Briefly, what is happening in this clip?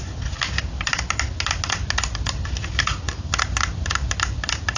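A 3x3 Rubik's cube being scrambled by hand: its plastic layers click and clack as they are twisted, in quick irregular runs with short pauses.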